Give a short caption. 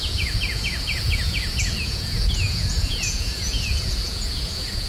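A steady high-pitched insect drone.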